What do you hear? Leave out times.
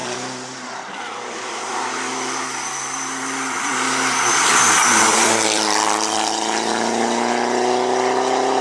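Hillclimb racing cars accelerating hard uphill one after another, each engine's pitch climbing through a gear and dropping at each upshift.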